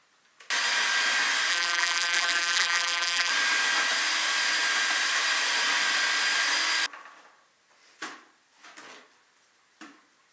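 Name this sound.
power tool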